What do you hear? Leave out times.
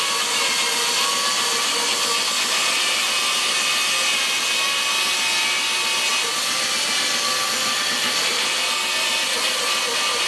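Large bandsaw cutting along a curve through a thick block of yellow cedar, the blade and motor running steadily.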